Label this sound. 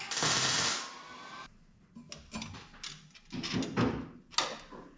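welder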